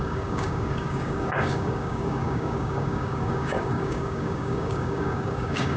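Pages of a softcover coloring book being turned by hand: three short, faint paper ticks about two seconds apart over a quiet, steady room hum.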